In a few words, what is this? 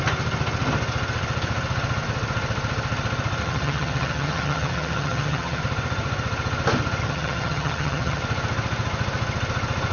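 tractor engine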